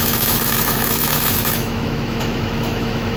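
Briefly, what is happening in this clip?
Wire-feed (MIG) welding on a steel post's plate.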